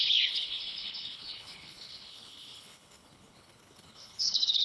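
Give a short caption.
A songbird singing.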